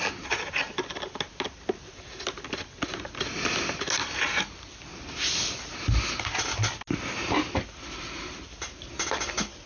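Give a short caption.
Irregular plastic clicks and scraping from a flat-blade screwdriver prying the trim cover and its clips off a Toyota Yaris steering wheel's metal frame, with a few louder sharp clicks among them.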